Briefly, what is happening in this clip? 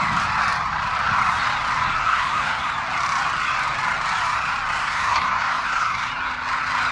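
A large flock of demoiselle cranes calling all at once: a dense, unbroken chorus of many overlapping calls.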